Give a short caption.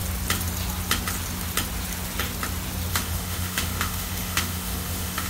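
Wasps buzzing faintly at their paper nest, in two short spells.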